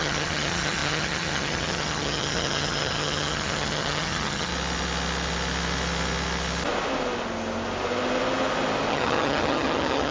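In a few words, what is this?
car engine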